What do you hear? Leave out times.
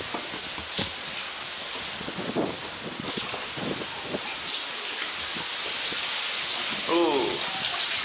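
Water of the Staubbach Falls falling and spraying near a rock tunnel.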